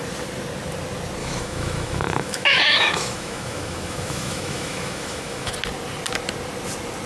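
A cat meows once, briefly, about two and a half seconds in. Two or three sharp clicks follow a few seconds later.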